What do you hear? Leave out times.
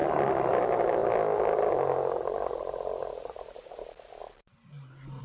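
Bear roaring.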